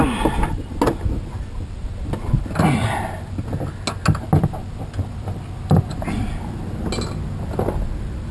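Metal wrench clinking and knocking against a tight strut-mount nut and the surrounding bodywork, with a few sharp clicks, the loudest about five and a half seconds in, and a couple of short rasping sounds between them. The nut is not breaking loose.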